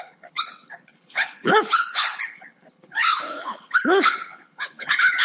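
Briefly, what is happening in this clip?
A litter of three-week-old Cane Corso puppies yipping and barking over one another in quick, high-pitched calls.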